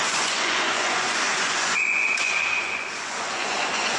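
Ice hockey play: skates scraping and hissing on the ice with sharp clacks of sticks, puck and boards, the loudest near the end. A short, steady, high whistle blast sounds about two seconds in.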